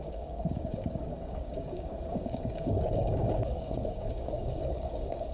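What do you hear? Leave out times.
Underwater sound of scuba diving: a diver's regulator.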